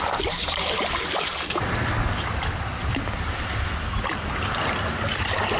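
A hooked catfish splashing and thrashing at the water's surface beside the bank, with wind rumbling on the microphone from about two seconds in. Two sharp clicks come about a second apart in the middle.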